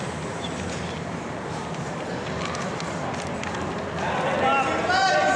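Steady gym background noise, then raised voices shouting from about four seconds in, with drawn-out, held calls.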